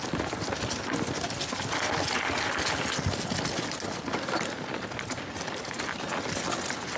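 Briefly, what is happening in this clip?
Mountain bike riding along a dirt single-track trail: tyres rolling with a steady rustling hiss, broken by many sharp clicks and rattles and a few louder knocks as the bike jolts over the ground.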